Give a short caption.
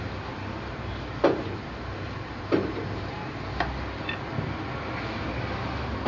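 Long thin wooden rolling pin rolling out dough on a countertop: a steady rumble of the pin going back and forth.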